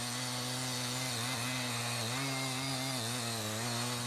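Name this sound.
tiller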